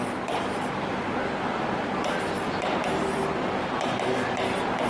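Stylus writing on an interactive display board: a series of sharp taps as the pen tip strikes the screen, with short faint scratchy strokes between them.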